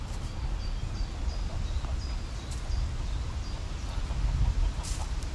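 Geese on a pond calling softly, with a run of short high chirps from a bird and a steady low rumble of wind or water; a brief hiss about four and a half seconds in.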